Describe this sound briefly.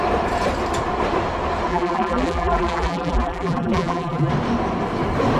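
Hankai Tramway Mo 161 tram's nose-suspended traction motors and gears whining steadily while under power, the whine rising slowly in pitch, over wheel rumble and rail-joint clatter.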